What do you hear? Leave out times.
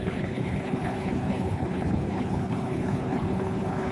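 The motor of a chaldonka river motorboat running steadily at cruising speed, its hum holding one even pitch throughout, with wind noise on the microphone.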